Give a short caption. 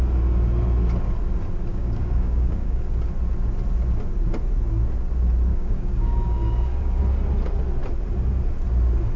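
Bobcat T650 compact track loader's diesel engine running steadily as the machine works a bucket of dirt.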